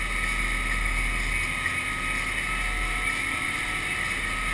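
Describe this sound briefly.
Amphibious truck under way on water: a steady engine drone with a thin constant whine, mixed with water rushing and splashing along the hull.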